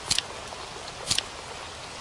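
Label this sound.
clock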